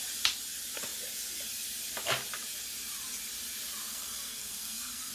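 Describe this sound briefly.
Steady hiss of a kitchen tap running hot water, with three short knocks and scrapes as a metal ice cream scoop digs into a plastic tub of vanilla ice cream.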